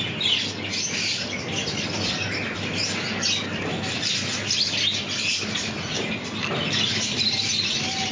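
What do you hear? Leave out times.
A flock of caged finches chirping, with many short calls overlapping throughout, over a low steady hum.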